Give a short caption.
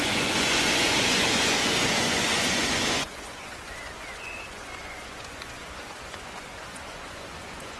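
Freight train of tank wagons rolling past close by at speed, a steady loud rumble of wheels on rail.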